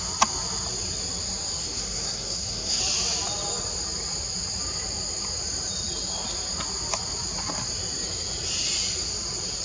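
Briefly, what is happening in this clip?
Steady, high-pitched chorus of forest insects, an unbroken two-toned drone, with a few sharp clicks and short rustling noises scattered through it.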